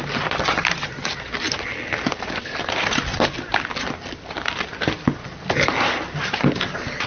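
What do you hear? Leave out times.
Clear plastic sleeves and sticker sheets in a ring binder being flipped through and handled: irregular plastic rustling and crinkling with scattered clicks and taps.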